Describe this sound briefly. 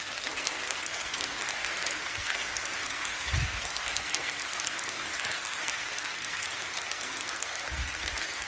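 Rain falling steadily on trees and ground: a faint, even hiss scattered with fine drop ticks.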